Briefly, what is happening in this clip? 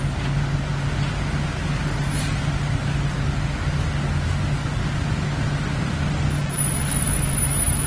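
Scania OmniCity city bus heard from inside the cabin while driving.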